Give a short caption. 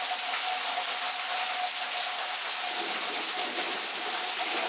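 Heavy thunderstorm rain pouring down in a steady rush, with water gushing off a roof edge.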